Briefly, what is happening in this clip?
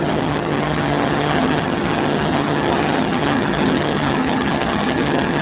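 E2 series Shinkansen bullet train rolling slowly along a station platform, its motors whining with a pitch that slowly falls, over a steady rumble of wheels on rail.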